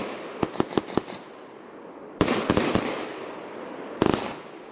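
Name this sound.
firework battery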